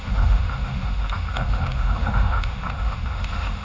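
Wind buffeting the microphone of a GoPro on a Formula 18 catamaran sailing fast, with the rush of water and spray off the hull and scattered spatters of drops.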